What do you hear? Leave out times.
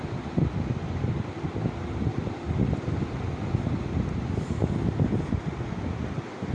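Steady, fluctuating low rumble of moving air on the microphone, with a few faint clicks.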